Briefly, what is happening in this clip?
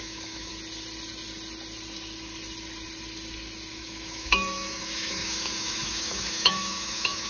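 Sliced onions sizzling in hot ghee and oil in a stainless steel pot, stirred with a wooden spoon that knocks against the pot now and then.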